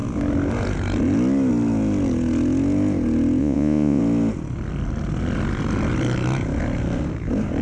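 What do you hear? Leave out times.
Dirt bike engine under load in soft sand dunes, revving up and down, its pitch rising and falling with the throttle.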